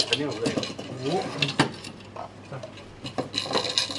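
Small wooden drawers knocking and clattering against the cabinet frame as they are pushed into and pulled from their slots: two sharp knocks about one and a half seconds in, then a quick run of clicks and clatter near the end.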